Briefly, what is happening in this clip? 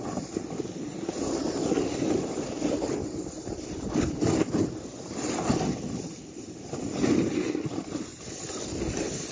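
A snowboard sliding and scraping over snow during a descent, with wind buffeting the microphone.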